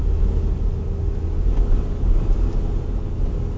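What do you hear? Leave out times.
Steady low rumble of a car driving, heard from inside the cabin: road and engine noise.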